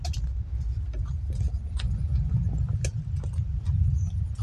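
Wind buffeting the phone's microphone: a steady, fluttering low rumble, with a scattering of faint clicks.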